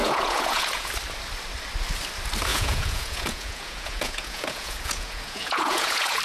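Water splashing and sloshing twice in a shallow stream as a person moves through it, with the stream running and a few short sharp clicks and knocks between the splashes.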